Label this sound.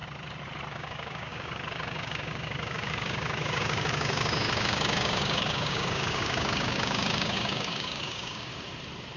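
diesel locomotive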